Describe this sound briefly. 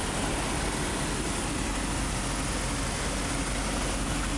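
Fournier RF-5 motor glider's Limbach flat-four engine and propeller running steadily, heard from inside the cockpit.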